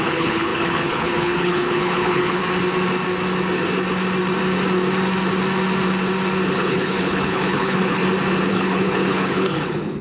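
Electric countertop blender running steadily at full speed, puréeing a liquid banana, egg and coconut-milk batter; it is switched off about ten seconds in and the sound falls away.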